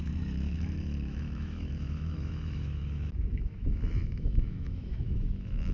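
Dirt bike engines running on a motocross track, with wind noise on the microphone. The sound changes abruptly about a third of the way in, and after that the wind comes in gusts.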